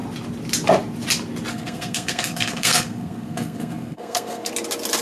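A pregnancy test's sealed wrapper being crinkled and torn open by hand: a run of irregular crackles and clicks.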